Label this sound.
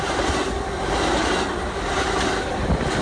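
train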